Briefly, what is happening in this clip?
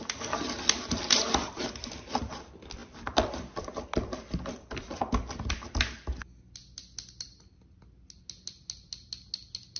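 Clear slime studded with small stress-ball beads and glitter being mixed and squished by hand.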